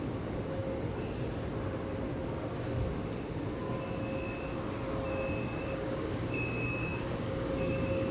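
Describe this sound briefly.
CRH high-speed train at a station platform.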